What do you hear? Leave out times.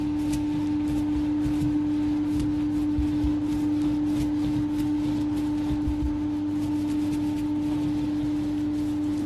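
A steady, unchanging single-pitch hum runs throughout. Over it, a small paint roller crackles and swishes back and forth as it lays wet grey primer onto a boat's cabin roof.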